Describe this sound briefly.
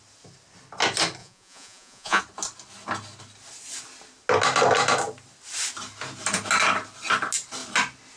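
Glass marbles rolling and clattering through a homemade wooden pinball machine, knocking against wood and wire rails, with the wooden flippers clacking. The sound comes in bursts of rapid clicking.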